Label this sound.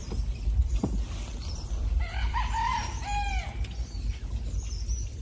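rooster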